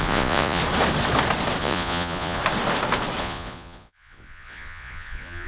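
Crackling, rattling noise of a plastic bag of ice being handled into a boat's storage compartment, which cuts off about four seconds in. Then a flock of birds calling, with one brief, slightly rising honk near the end.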